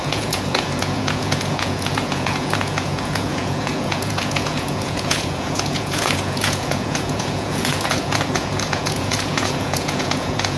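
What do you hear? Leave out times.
Gouldian finches and a diamond dove pecking at and husking seed from a dish: a faint, steady stream of small irregular clicks and cracks over a low hum.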